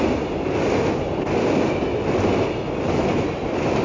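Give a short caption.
A train running past.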